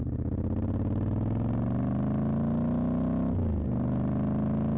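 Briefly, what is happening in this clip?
Triumph Scrambler 1200 XC's 1200 cc parallel-twin engine, heard raw from the rider's seat.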